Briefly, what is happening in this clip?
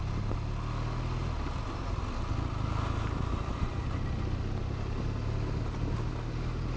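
Motorcycle engine running at low speed, its note rising and falling a few times as the bike rolls slowly along.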